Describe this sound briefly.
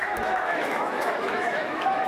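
Chatter of several voices talking at once, with a steady crowd murmur underneath.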